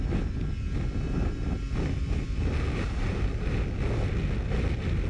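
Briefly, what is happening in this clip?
Racing snowmobile running steadily at speed on lake ice, heard from an onboard camera: a loud, continuous engine drone mixed with heavy wind rush.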